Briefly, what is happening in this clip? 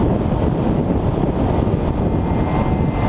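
Wind rushing over the onboard camera of a flying RC glider, loud and steady, with a faint steady whine from its motor underneath.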